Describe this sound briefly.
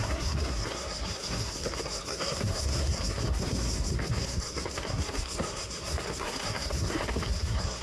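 Bicycle tyres crunching over a loose gravel track, with small rattles and ticks from the stones, while wind buffets the microphone in gusts. A steady high hiss sits behind it.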